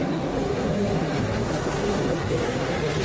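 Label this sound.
freight train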